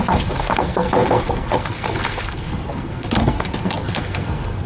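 A fish splashing at the surface beside a boat, with sharp clicks and knocks from the boat and tackle. A louder cluster of knocks comes about three seconds in, over a low steady background.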